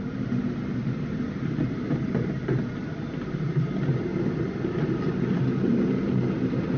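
OO gauge model B4 tank locomotive running along the track hauling wagons and a brake van: a steady motor and wheel rumble that grows louder as the train comes closer. There are a couple of sharp clicks about two seconds in.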